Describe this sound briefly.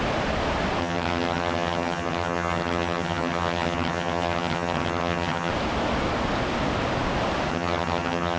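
Steady rush of water tumbling over boulders in a shallow rocky river, with the roar of a high waterfall upstream.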